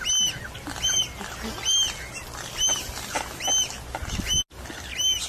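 Swallow-tailed gull giving a string of short, high squeaky calls, each rising and falling in pitch, about one a second, while the pair mate.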